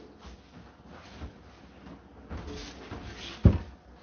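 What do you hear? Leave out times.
Indesit IDC8T3 condenser tumble dryer running, with irregular dull thuds and knocks as laundry drops in the turning drum over a faint steady hum.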